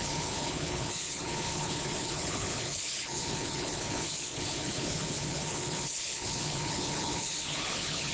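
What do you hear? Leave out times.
Machinery running steadily with a loud hiss, a constant whine and a low hum, broken by a few brief dips.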